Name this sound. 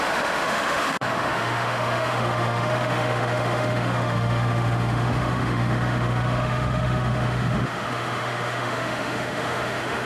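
combine harvester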